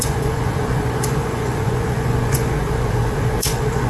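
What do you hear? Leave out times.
Small metallic clicks of a dimple pick working the pins inside an Abus EC75 dimple padlock: a few faint ticks.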